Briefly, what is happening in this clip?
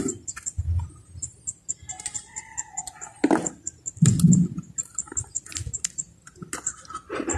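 Clicks and light knocks of a Shimano Sienna 2500FD spinning reel's metal parts being handled and turned over in the hands.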